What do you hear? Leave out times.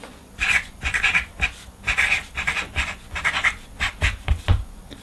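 Wide-tip Uni Paint marker writing on black paper.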